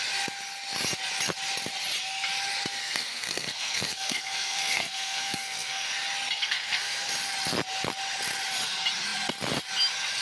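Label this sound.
angle grinder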